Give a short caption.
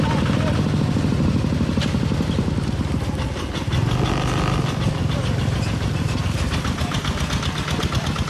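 Single-cylinder diesel engine of a two-wheel walking tractor chugging steadily as it pulls a loaded trailer over a rough dirt track.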